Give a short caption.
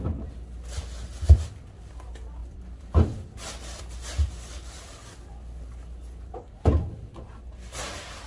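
Plastic grocery bags rustling and crinkling as they are handled and emptied, with several sharp knocks of items being set down on a kitchen counter.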